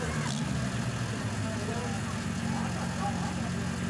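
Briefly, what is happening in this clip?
Engines of several battered compact demolition-derby cars running and revving, the pitch swelling up and down a few times, over the chatter of a crowd.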